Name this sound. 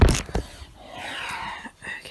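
enclosure door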